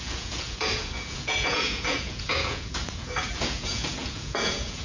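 A series of sharp metallic clinks and taps, unevenly spaced and the loudest near the end, as a hand tool works the adjusting screws of a lathe's levelling feet.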